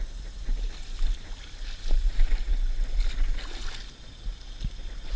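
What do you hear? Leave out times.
People wading through muddy creek water, their legs sloshing and splashing unevenly, over a steady low rumble on the microphone.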